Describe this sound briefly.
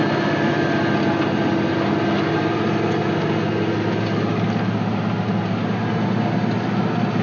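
Deutz Agrotron 130 tractor's diesel engine running steadily under load as it pulls a six-furrow plough, heard from inside the cab.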